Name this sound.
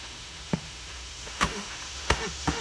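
boxing gloves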